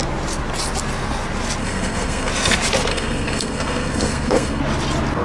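Weathered wooden plank door being pulled open by hand, with scuffs and clicks and two sharp knocks in the second half, over a steady hiss of outdoor background noise.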